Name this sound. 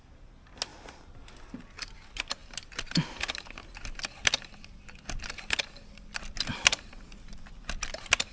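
air rifle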